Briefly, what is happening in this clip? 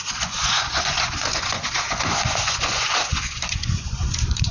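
Paper and cardboard rustling and crinkling in three bursts, as an incense box is handled and the paper wrapper around a bundle of incense sticks is folded open.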